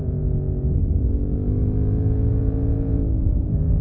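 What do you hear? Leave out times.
Yamaha MT-07's 689 cc crossplane parallel-twin engine running through an SC-Project aftermarket exhaust while riding: the engine note falls off and rises again several times with the throttle, with sudden jumps in pitch at gear changes.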